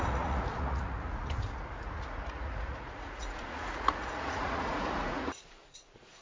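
Keys jangling and a front-door lock being worked, with small metallic clicks over a steady outdoor background noise. The noise cuts off abruptly about five seconds in, leaving only a few faint clicks.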